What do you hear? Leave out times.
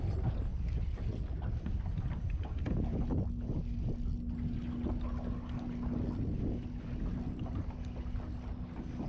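Wind rumbling on the microphone of a boat under way.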